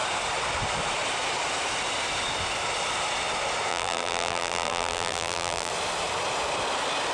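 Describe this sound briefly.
Intermodal container freight train passing on an electrified main line.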